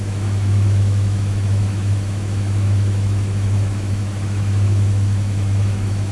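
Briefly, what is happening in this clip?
Panasonic inverter microwave oven running with a steady low hum.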